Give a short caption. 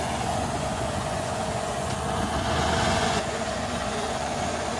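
Massey Ferguson tractor's diesel engine running steadily as it pulls a mouldboard plough through the field.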